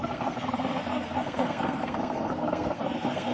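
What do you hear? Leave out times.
Small waves lapping and splashing steadily against the water's edge or a hull.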